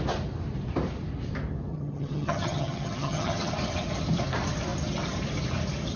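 Kitchen tap turned on about two seconds in, then water running steadily into a stainless steel sink while hands are washed under it.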